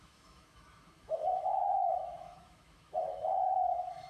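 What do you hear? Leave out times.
Male spotted dove cooing in its cage.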